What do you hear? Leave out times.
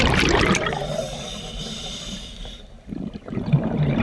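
Scuba diver breathing underwater through a regulator.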